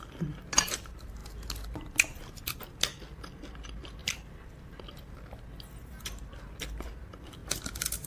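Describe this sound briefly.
Close-miked eating sounds from a meal of fufu and okra soup with crab: chewing broken by many sharp, irregular crunches and clicks, coming in clusters.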